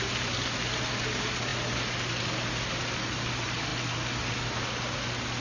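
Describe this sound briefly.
A steady, even hiss with a low steady hum underneath, unchanging throughout.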